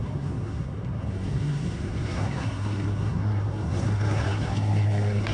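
Rice plants rustling and shallow paddy water sloshing as someone wades through a flooded rice field, over a steady low drone.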